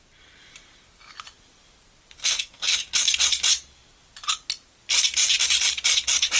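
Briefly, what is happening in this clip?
Ink brush scratching across paper in quick strokes, in three spells.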